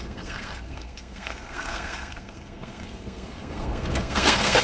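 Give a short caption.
Rustling of a cardboard fries carton and chewing.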